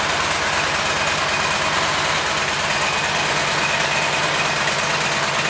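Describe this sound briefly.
2006 Harley-Davidson Ultra Classic's V-twin engine: a few faint clicks.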